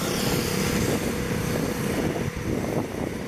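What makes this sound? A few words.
traffic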